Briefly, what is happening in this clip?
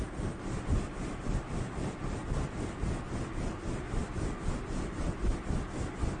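Fingers scratching and rubbing a fluffy, furry microphone cover close up, a continuous rapid scratchy rustle made to sound like head scratching.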